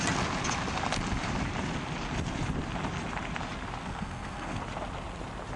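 Horse's hooves galloping on turf, fading slightly as the horse moves away, over a steady low rumble.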